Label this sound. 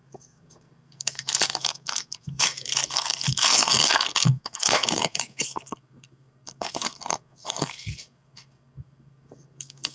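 card pack wrapper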